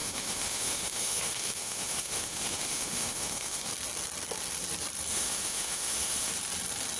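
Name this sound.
frying food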